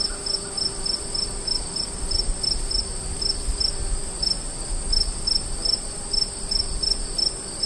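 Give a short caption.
Crickets chirping in chorus: a steady high trill with a row of rapid, pulsing chirps beneath it and a faint low rumble.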